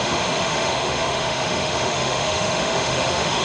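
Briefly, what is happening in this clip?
Aero L-29 Delfin's Motorlet M-701 turbojet heard from inside the cockpit in flight.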